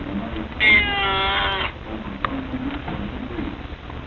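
A domestic cat meowing once: a single drawn-out meow lasting about a second, starting about a second in and dropping slightly in pitch at its end.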